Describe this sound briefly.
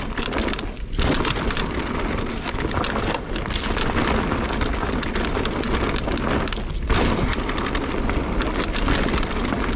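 Mountain bike riding a rough forest dirt trail: tyres rolling over dirt and loose debris, with frequent sharp clicks and knocks as the bike jolts over the ground.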